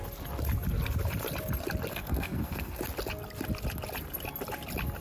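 A golden retriever lapping water from a bowl: a fast, irregular run of wet laps starting about half a second in.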